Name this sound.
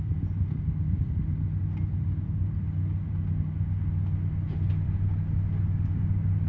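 motor grader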